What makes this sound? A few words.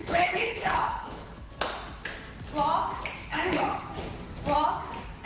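voice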